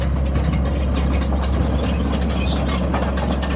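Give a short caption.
Caterpillar 941B crawler loader's diesel engine running steadily while its steel tracks clatter and squeak as it drives.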